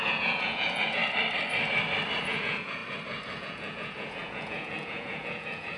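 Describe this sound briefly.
O-gauge three-rail model passenger train running on the layout track, its wheels rolling and clicking over the rails.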